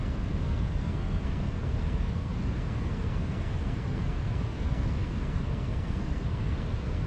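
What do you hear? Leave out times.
Mountain river flowing over low rapids: a steady, even rush of water.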